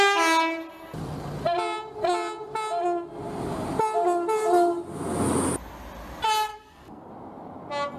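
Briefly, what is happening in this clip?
Train horns from several trains in turn, over the noise of trains passing. They are mostly two-tone horns sounded in short alternating high and low blasts, with one longer blast.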